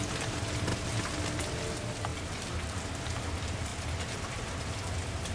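Steady hiss and patter of heavy wet snow falling.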